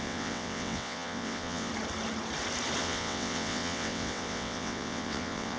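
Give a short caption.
The Great Lakes freighter American Century passing close by.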